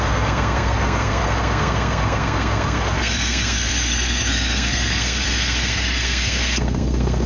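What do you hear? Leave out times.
Kamov Ka-52 attack helicopter running: a steady low throb from its turbine engines and coaxial rotors.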